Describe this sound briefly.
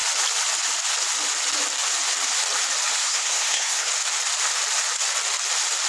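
Cubed potatoes frying in mustard oil in a pan, a steady sizzling hiss.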